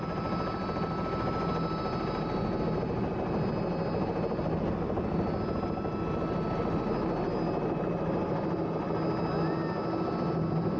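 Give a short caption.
Robinson R66 turbine helicopter heard from inside the cabin while landing, a loud steady rotor and engine noise with a high turbine whine.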